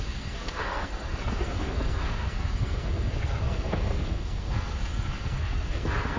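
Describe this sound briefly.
Wind buffeting a helmet-mounted camera on a mountain bike descending a dirt singletrack, with scattered clicks and knocks from the bike rattling over the trail.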